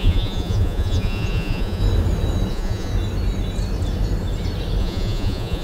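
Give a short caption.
Woodland ambience: small birds singing with short chirps and quick whistled glides over a steady low rumble.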